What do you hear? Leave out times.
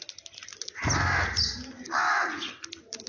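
A crow cawing several times, loud and close, with short high sparrow chirps between the caws.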